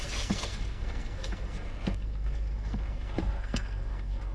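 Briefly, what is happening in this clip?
Off-road vehicle driving over a rocky dirt trail, heard from inside.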